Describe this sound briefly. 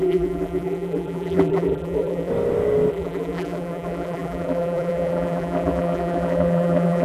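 Tokyu 7700 series commuter train heard from the front car, its traction motors whining with tones that rise steadily in pitch as the train gathers speed, over a running rumble.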